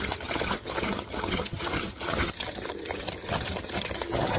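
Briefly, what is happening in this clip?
Plastic zip-top storage bag crinkling and crackling continuously as hands knead chopped komatsuna greens and seasoning inside it, working the seasoning in so the greens give up their water.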